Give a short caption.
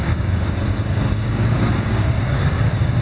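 Small motorbike engines running steadily as several scooters ride in close file through a narrow alley.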